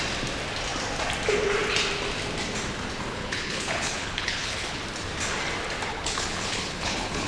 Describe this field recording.
Intérieur de galerie de ce La Coupole, gouttes d'eau et ruissellement dans ces galeries de craie calcaire, à l'acoustique tout à fait particulière. Ces galléries sont pour certaine pas entièrement "coffrées de béton" à la fin de la seconde guerre mondiale. Original recording, sd mix pré6II avec 2xDPA4021 dans Cinela Albert ORTF